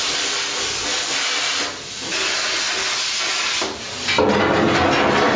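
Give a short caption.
Cutting torch slicing through steel plate.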